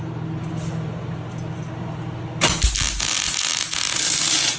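MIG welder arc crackling and sputtering as a bead is laid on the steel tubing of a race car's front bumper. It starts suddenly about halfway in, after a steady low hum.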